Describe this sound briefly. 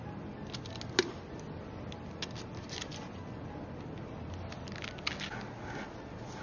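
Thick cake batter being scraped with a silicone spatula into a parchment-lined springform pan.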